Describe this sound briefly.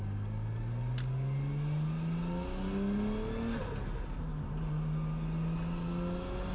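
Nissan R33 Skyline GTS-t's turbocharged RB25DET straight-six, heard from inside the cabin, accelerating through the gears.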